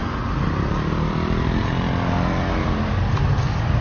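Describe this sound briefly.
Motor scooters passing on the road: a steady engine hum that grows gradually louder.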